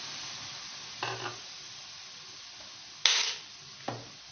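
Raw chicken pieces sizzling in a hot nonstick wok, a steady hiss that slowly dies down. A few short louder sounds break in, the loudest about three seconds in.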